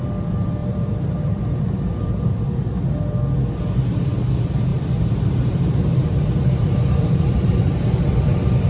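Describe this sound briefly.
AVW tunnel car wash heard from inside the car: the spinning red cloth wraparound brushes scrub along the car's side with a dense, steady rumble.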